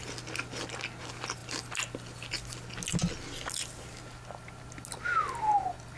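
Close-miked chewing of cheese-crusted baked macaroni, with soft crunches and mouth clicks. About two and a half seconds in there is a knock as the glass baking dish is lifted off the wooden board, and near the end two short falling squeaks.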